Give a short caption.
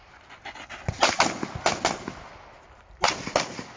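Competition pistol fired rapidly on a USPSA stage: about thirty sharp shots in quick pairs and short strings.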